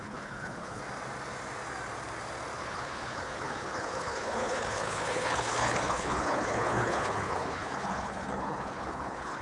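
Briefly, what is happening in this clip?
Cars and a van driving past one after another, their engine and tyre noise swelling and fading with each pass.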